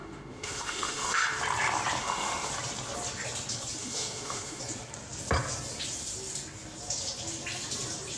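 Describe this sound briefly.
Hot water pouring, a steady splashing hiss.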